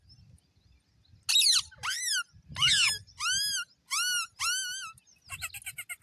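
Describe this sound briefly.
Indian ring-necked parakeets calling.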